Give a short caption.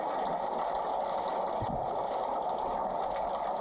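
Steady, muffled swimming-pool noise heard from under the water.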